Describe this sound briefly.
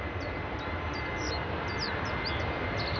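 KLM jet airliner's engines running steadily: a constant noise with a steady high whine.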